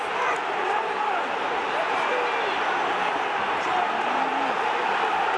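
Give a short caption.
Stadium football crowd: a dense mass of supporters' voices chanting and singing without a break.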